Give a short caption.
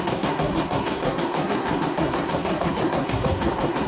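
CNY E960 computerized embroidery machine stitching out a design, its needle running in a rapid, steady rhythm.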